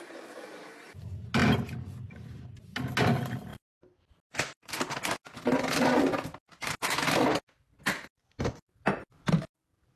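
A run of short knocks, clicks and rustles from kitchen containers being filled. Around the middle, dishwasher pods tumble from a pouch into a clear plastic canister with quick clattering and crinkling.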